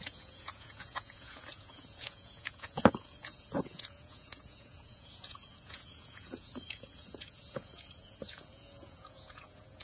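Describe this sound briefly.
Steady, high-pitched insect chorus throughout, with scattered short clicks and crackles from bread and a plastic bag being handled and food being eaten close to the microphone.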